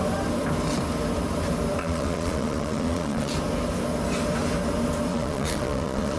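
A few faint, light clicks of metal tongs against baked buns and the wooden tray, over a steady low machine hum.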